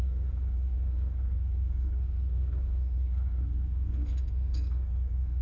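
Competition 4x4 winch truck's engine idling with a steady low rumble, heard from inside the cab. A few short clicks come about four and a half seconds in.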